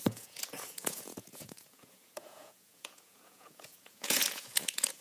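Clear plastic bag of Lego pieces crinkling as it is handled, with the loose bricks clicking inside; the crinkling gets louder about four seconds in, and a single sharp click comes just before the end.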